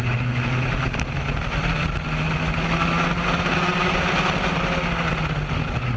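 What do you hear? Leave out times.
Raket-class racing kart's two-stroke engine at race speed, heard from onboard.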